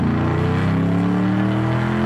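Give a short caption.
Car engines at full throttle in a roll race, heard from inside a car: engine pitch climbs and drops back at each upshift, several times over.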